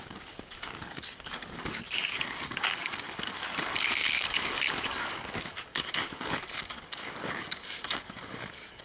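Skis crunching and swishing through snow that does not hold a firm crust, with many small sharp crackles, loudest about three and a half to four and a half seconds in.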